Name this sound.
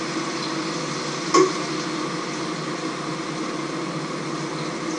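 frying pan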